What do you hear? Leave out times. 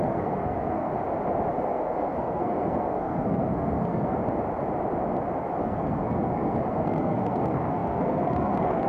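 Steady rushing noise of a bicycle in motion on a paved path: wind buffeting the bike-mounted camera's microphone over the hum of tyres rolling on concrete.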